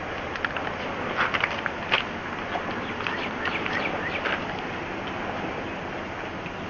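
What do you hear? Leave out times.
Steady background hiss with a faint hum, broken by scattered short clicks and knocks.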